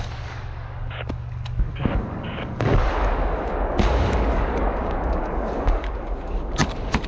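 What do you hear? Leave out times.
Small-arms gunfire in a firefight: many sharp single shots and quick bursts at irregular spacing, over a continuous rushing noise.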